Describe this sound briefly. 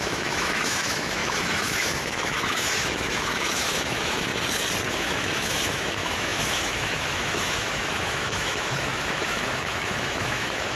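PVC-and-stainless hydraulic ram pump beating regularly.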